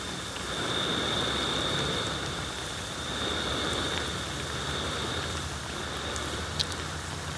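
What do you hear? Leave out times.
Potato snack pieces deep-frying in a pan of hot oil.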